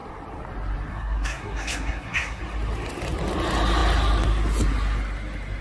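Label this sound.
bird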